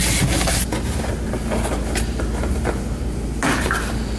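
Cloth shop rag rubbing and wiping against a car's oil pan for about a second. Then low background noise with a few light taps, and one sharp plastic knock near the end as the plastic oil catch pan is handled.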